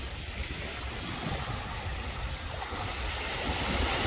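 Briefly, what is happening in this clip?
Small waves washing up onto a sandy beach.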